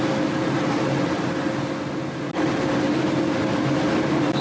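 A steady low mechanical drone with a faint constant tone running through it, briefly dropping off about two and a half seconds in.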